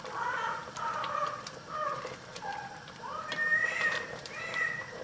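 Indistinct, faraway voices, with light clicks and scrapes of a wooden spoon stirring soup in a stainless steel pot.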